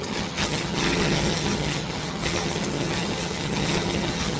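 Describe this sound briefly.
Hurricane wind and driving rain, a dense rushing noise that swells in gusts.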